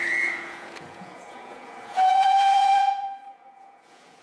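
A steam locomotive's whistle sounds one steady blast of about a second, with steam hiss, about two seconds in. A short warbling whistle comes just before it, right at the start.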